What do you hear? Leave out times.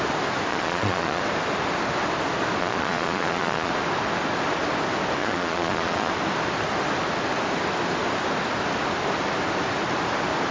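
Loud, steady rush of a white-water mountain river tumbling over boulders.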